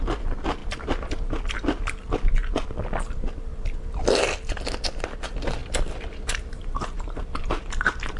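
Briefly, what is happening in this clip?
Close-miked chewing and crunching of raw marinated shrimp with crisp onion and bell pepper, wet and irregular.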